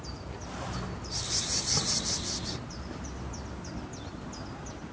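Outdoor ambience with short high chirps repeating two or three times a second, and a brief hiss from about one to three seconds in.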